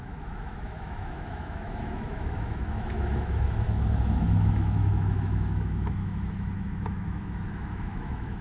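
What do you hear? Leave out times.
Road traffic.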